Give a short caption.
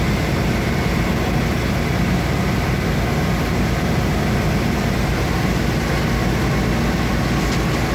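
Grab lorries' diesel engines running steadily to power their hydraulic loader cranes as the grab buckets load soil, a constant low rumble with a few steady tones above it.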